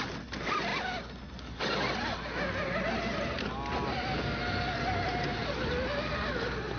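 Indistinct voices of people talking nearby, over steady outdoor background noise, with a few sharp knocks in the first two seconds.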